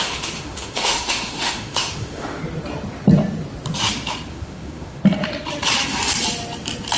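Ice cubes rattling and scraping in a plastic cup as they are picked out by hand, with short scratchy handling noises and two sharp knocks, the louder one about two and a half seconds in.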